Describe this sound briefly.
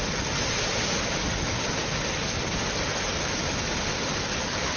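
Floodwater rushing in a steady, loud torrent.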